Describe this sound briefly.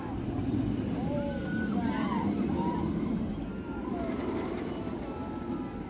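Riders screaming on the Jurassic World VelociCoaster, many overlapping rising and falling cries over the rumble of the steel coaster train running along the track.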